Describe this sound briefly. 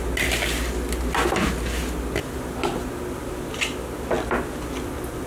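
Kitchen handling sounds: scattered light knocks and clinks of plastic food containers against a glass mixing bowl.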